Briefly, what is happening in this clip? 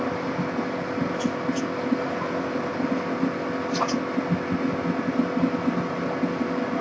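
Steady background hum with a constant tone. A few faint clicks come from a drawing compass being set and swung to draw a circle on paper.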